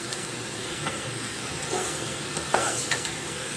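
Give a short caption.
A metal spatula stirs and scrapes cabbage-and-soya momo filling around a non-stick pan over a steady sizzle.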